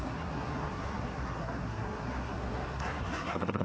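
Single-cylinder 652 cc engine of a 2008 BMW G650 Xchallenge dual-sport motorcycle running as the bike rides along, a steady rumble. About three and a half seconds in, the engine's even firing beat comes up louder and more distinct.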